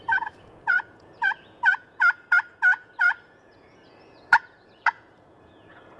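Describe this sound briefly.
Turkey yelping: two runs of about seven loud two-toned yelps, each note breaking from high to low, with a handful of short, sharp cutts between the runs.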